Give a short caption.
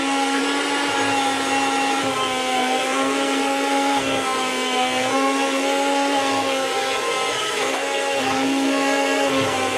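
Chef'sChoice 615 electric food slicer running steadily, its motor hum wavering slightly in pitch as a block of raw pork is pushed back and forth against the spinning blade, slicing it thin.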